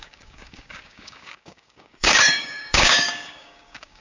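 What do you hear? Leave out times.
CZ Scorpion EVO 3 firing.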